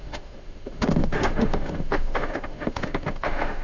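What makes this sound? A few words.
kayak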